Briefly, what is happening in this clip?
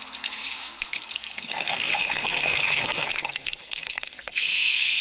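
Scuba diver breathing through a regulator underwater.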